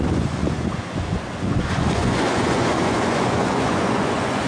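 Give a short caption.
Low surf breaking and washing onto a sandy beach in a continuous rushing wash that swells and eases.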